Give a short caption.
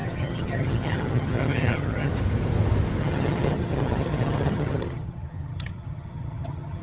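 Camper van driving on a gravel road, heard from inside the cab.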